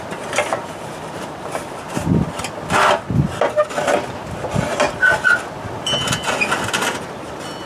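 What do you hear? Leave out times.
Control panel of a Craftsman EZ-3 riding lawnmower being worked loose and lifted off its frame by hand.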